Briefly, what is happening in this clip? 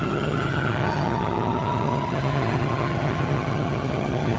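Alstom Metropolis C751C metro train accelerating away: its traction motors whine and climb in pitch, fall back and climb again, over a steady rumble of wheels on rail.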